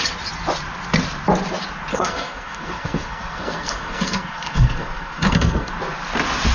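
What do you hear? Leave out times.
Split kindling sticks knocking against one another and against the cast-iron firebox of a Jotul F100 wood stove as they are laid on hot coals.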